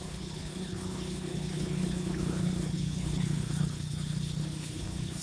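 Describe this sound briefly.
A motor engine passing by.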